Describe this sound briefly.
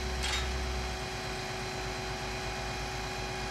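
Scania R490 crane truck running steadily to power its loader crane's hydraulics while the boom unfolds, with a constant whine over the engine and a low rumble that swells several times as the crane moves.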